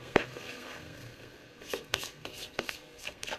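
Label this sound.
spatula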